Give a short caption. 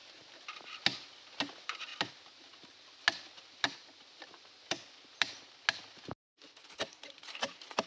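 Machete chopping into a green bamboo stem.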